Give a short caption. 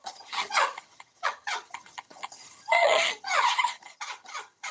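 A pet animal's vocal cries.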